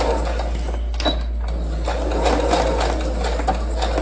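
Electric domestic sewing machine stitching a seam through two layers of cotton quilting fabric, running in spurts with a few sharp clicks.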